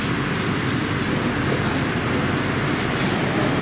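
A steady, loud rumble and hiss of background noise with no speech in it; the level drops slightly just before the end.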